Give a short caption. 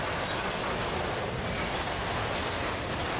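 Freight train wagons rolling past: the steady rumble and rattle of steel wheels on the rails, with the clickety-clack of wheels over rail joints.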